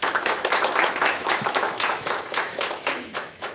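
Audience applause: many people clapping, starting at once and loud, then thinning into fewer, more separate claps and fading toward the end.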